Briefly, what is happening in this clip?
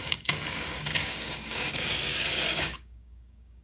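Utility knife slicing through packing tape along a cardboard box seam.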